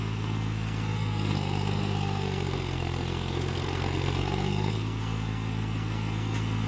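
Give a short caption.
Tractor's diesel engine running hard under heavy load as it hauls a trailer up a steep, rocky slope with its front wheels lifting off the ground. Its pitch steps up and down several times as the driver works the throttle.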